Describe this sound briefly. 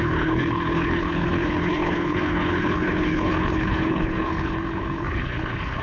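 ATV engine running at a steady pitch.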